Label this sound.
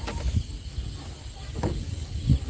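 water sloshing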